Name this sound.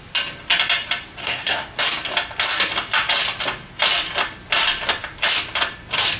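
ratchet wrench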